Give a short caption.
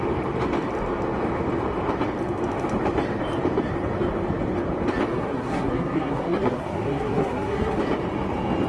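JR E131 series 600 subseries electric train running along the line: a steady rumble of wheels on rail, with scattered clicks over the rail joints.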